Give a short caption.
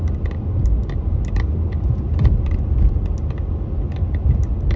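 Steady low rumble of a car driving along a street, heard from inside the cabin.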